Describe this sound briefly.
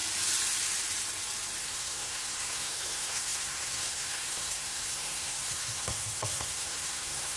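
Onion and tomato paste with cumin seeds sizzling steadily in hot ghee in a non-stick frying pan, the masala being fried on high flame. It is stirred with a spatula that gives a few light knocks and scrapes against the pan.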